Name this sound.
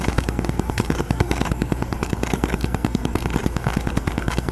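audio interference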